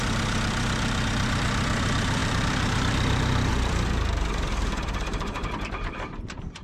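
Massey Ferguson 165 tractor engine idling, then shut off about three seconds in: its note drops and it runs down to a stop over the next couple of seconds, with a few ticks as it dies.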